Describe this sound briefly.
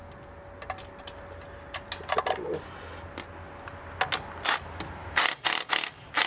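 Ryobi XIW-3100 18V cordless impact wrench hammering wheel lug nuts loose, running in many short bursts with brief pauses between them.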